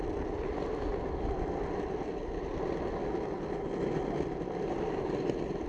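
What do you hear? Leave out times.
Waveboard caster wheels rolling steadily over asphalt, a continuous rolling rumble.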